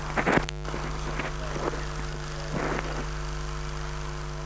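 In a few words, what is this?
electrical hum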